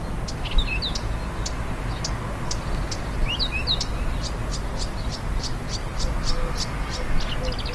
birds went crazy this morning, some of them Ive never heard before.
Poznan, Poland, 29 May 2011, 09:42